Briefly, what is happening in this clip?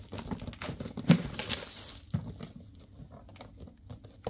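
Clear plastic bag crinkling and tearing as a cardboard product box is pulled out of it and opened, with irregular rustles, crackles and taps of the cardboard.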